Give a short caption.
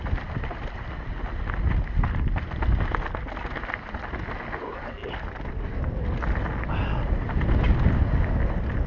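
Wind buffeting the microphone of a helmet camera on a mountain bike descending at speed, a loud low rumble that swells and dips, with the bike rattling and clattering over a rocky dirt trail.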